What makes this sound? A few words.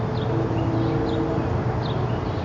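bird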